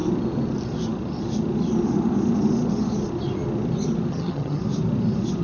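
Steady low rumble of distant traffic, with faint short high chirps now and then.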